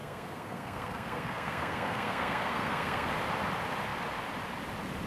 南田村, Daren Township - Sound of the waves
Sound of the waves, Circular stone coast
Zoom H2n MS +XY
Daren Township, 台26線, 5 September 2014